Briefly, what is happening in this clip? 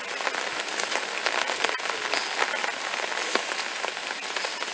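Steady rain falling on wet pavement and puddles, a continuous hiss full of small drop patters.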